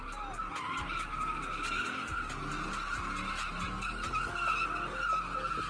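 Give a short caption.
Pontiac GTO's V8 revving up and down while doing donuts, its rear tyres squealing in one long, wavering screech.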